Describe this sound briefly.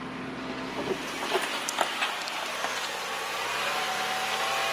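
A 4x4 truck's engine runs steadily at low revs while crawling over a rocky off-road trail.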